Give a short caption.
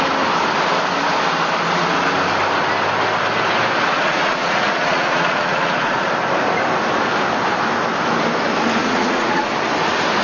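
City bus engine running and pulling away, passing close by amid street traffic noise.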